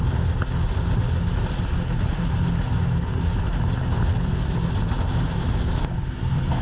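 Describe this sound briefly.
Speedboat running fast over open sea: a loud, steady, low roar of engine, rushing water and wind on the microphone.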